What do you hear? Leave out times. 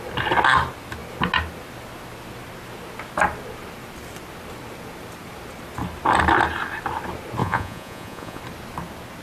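Small metal hardware being handled: irregular sharp clicks and clinks of washers, springs and a wing nut being fitted onto the threaded rod of a homemade rod-wrapping thread tensioner.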